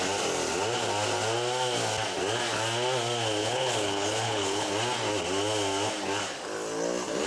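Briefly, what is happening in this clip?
A chainsaw running, its pitch rising and falling over and over as it is worked.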